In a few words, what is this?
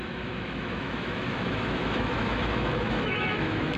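background noise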